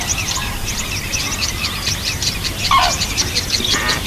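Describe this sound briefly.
Several birds chirping and calling.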